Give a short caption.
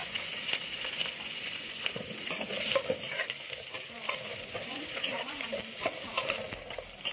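Lemongrass, shallots and garlic sizzling in a hot metal pot, stirred with a metal spatula that scrapes and clicks against the pot.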